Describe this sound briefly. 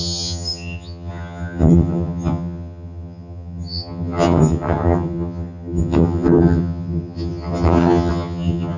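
Allis-Chalmers 20-35 tractor being hand-cranked without starting.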